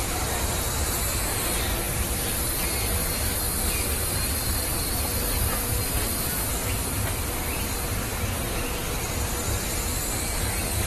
HutoushanPark, Taoyuan City - soundwalk
walk in the Park, Sony PCM D50 + Soundman OKM II
Taoyuan City, Taoyuan County, Taiwan, September 2013